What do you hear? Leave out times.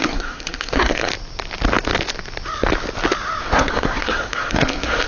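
Crows cawing, a series of short harsh calls at irregular intervals.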